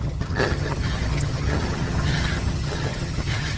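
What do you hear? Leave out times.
Mountain bike rolling down a dirt trail, heard from a helmet-mounted action camera: wind rumbling on the microphone over tyre noise, with scattered knocks and clicks from the bike rattling over the ground.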